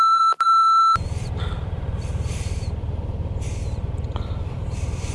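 Two loud, high censor bleeps in the first second, blanking out swearing. Then a low, steady engine rumble from a motorcycle idling at the roadside.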